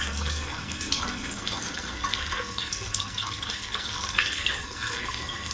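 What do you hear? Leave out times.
Water running out of a hose and splashing into a partly filled water tank, with many small spatters.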